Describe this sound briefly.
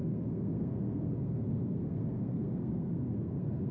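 Steady drone of a jet airliner's cabin in cruise: engine and airflow noise heard through the cabin wall, with a few faint steady tones over it.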